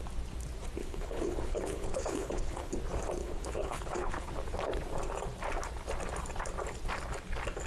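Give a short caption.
Close-up eating sounds: a person slurping and chewing japchae's wide glass noodles, with many short wet smacks and clicks from the mouth.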